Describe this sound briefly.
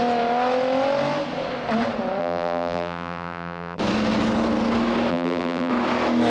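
Performance car engines revving and accelerating hard, beginning with a Nissan 350Z's V6: the engine note climbs in repeated sweeps as it pulls away through the gears.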